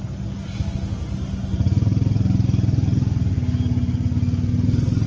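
An engine running steadily with a low, even pulse, growing louder about one and a half seconds in.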